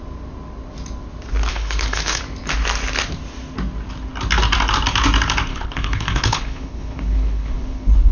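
Typing on a computer keyboard: two spells of rapid key clicks, the first starting about half a second in and the second about four seconds in.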